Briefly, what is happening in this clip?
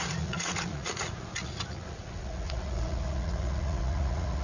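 A steady low hum.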